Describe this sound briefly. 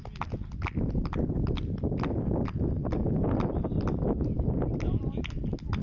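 Wind rumbling on the microphone.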